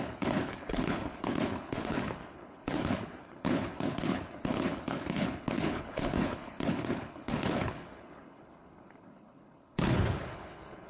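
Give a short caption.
Palmese Fireworks aerial shells bursting.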